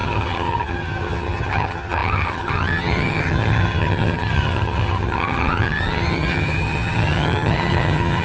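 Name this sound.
RC car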